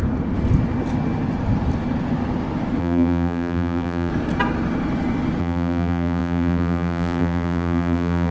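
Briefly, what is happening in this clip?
Traffic on a busy city road: cars and buses driving past.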